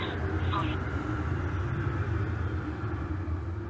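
Steady low rumble of a moving vehicle, heard muffled and thin over a pocket-dialed phone call.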